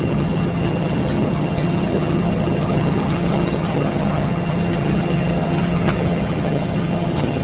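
Large industrial fans running in a huge hall: a steady low hum with a faint high whine, with scattered light clicks over it.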